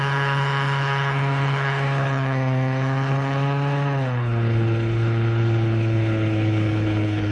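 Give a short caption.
DLE 20 single-cylinder two-stroke gasoline engine of an RC aerobatic plane, turning a 16x8 propeller in flight, heard close up from a camera bolted under the fuselage.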